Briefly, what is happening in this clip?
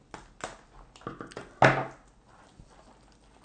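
Plastic shrink-wrap on a cardboard card box being cut with scissors and torn off, the film crinkling.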